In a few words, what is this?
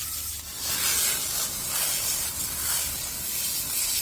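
spray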